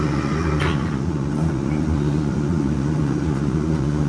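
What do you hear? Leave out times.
Cat 568 log loader's diesel engine running steadily under hydraulic load as the grapple swings and sets pulp logs onto a log truck.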